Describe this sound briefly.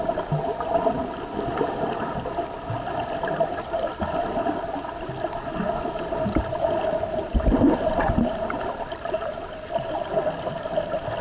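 Muffled underwater sound picked up by a GoPro in its waterproof housing: a steady hum over a low watery rumble.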